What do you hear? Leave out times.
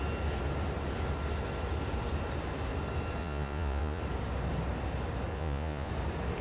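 Double-stack intermodal freight cars rumbling and clacking past close by on their steel wheels.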